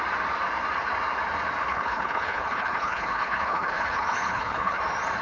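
Steady, even noise like a hiss or rush, at an unchanging level, with a few faint short high chirps about three and a half to five seconds in.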